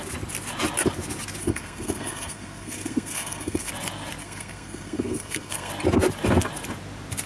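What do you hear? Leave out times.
Masking tape being pulled off the roll, torn and pressed onto a metal blower motor: a string of short, irregular rips and crackles.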